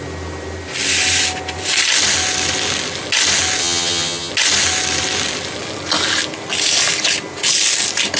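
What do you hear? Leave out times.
Hands squeezing, stretching and kneading slime: a run of sticky crackles, pops and squelches. In the last part a clear slime full of blue plastic pieces gives a denser, finer crunchy crinkling.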